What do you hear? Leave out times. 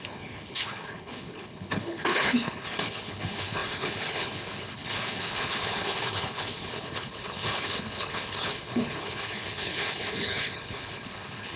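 Steel bowls and a spoon clinking sharply a few times.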